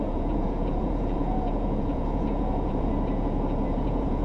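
Steady engine and road rumble of a semi truck heard inside its cab while driving, with faint ticking at an even pace.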